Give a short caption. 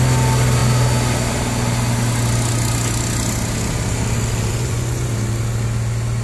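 Diesel engine of a truck loaded high with sugarcane, labouring up a steep hill climb.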